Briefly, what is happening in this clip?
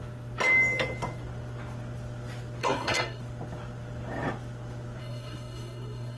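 Wagner Sidney cast iron waffle iron being handled on a gas stove grate, its hinged plates lifted open and set down again: a string of separate metal clanks and scrapes.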